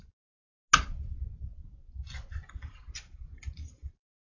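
Handling noise from a thick trading card held in the fingers: one sharp click about a second in, then faint scattered clicks and rubbing as the card is turned.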